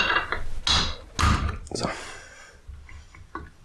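Two sharp metal knocks about half a second apart, about a second in, as a part is seated into a motorcycle front fork leg clamped in a vise. These are followed by a few faint handling clicks.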